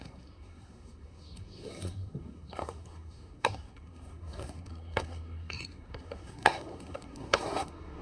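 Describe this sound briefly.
A kitchen knife scrapes chopped vegetables off a wooden tray into a stone mortar, with a string of sharp clicks and knocks as the blade and pieces strike the board and stone.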